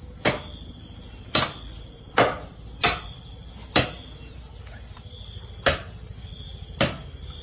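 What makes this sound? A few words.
knocking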